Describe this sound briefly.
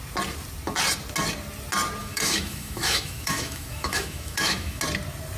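Metal spatula scraping and clanking against a thin aluminium wok while stirring minced garlic as it fries.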